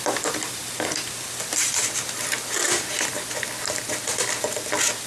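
Small screwdriver turning a small screw into a wing strut mount: scattered light clicks and ticks, with a sharper click about three seconds in.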